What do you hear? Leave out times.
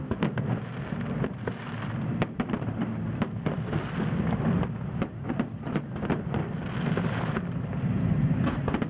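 Aerial firework shells bursting one after another: frequent sharp bangs over a continuous rumble and crackle.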